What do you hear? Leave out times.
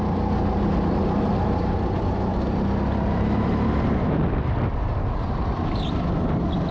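Go-kart engine running hard around a lap, its pitch climbing on the straights and dropping as the throttle is lifted for corners, several times over.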